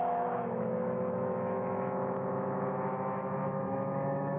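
BMW 325i E92's N52B25 inline-six, fitted with aftermarket headers and a custom stainless exhaust, pulling hard out of a drift. The revs drop about half a second in, then climb slowly and steadily as the car accelerates away.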